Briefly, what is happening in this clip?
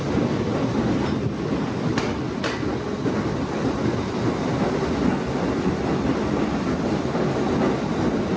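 NYC subway work train of retired R32 and R42 cars hauling garbage flatcars, rolling past on elevated track: a steady rumble of steel wheels on rail, with many irregular clicks and clanks as the wheels cross rail joints.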